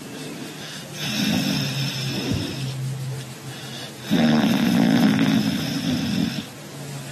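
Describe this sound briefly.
Bulldog snoring in her sleep.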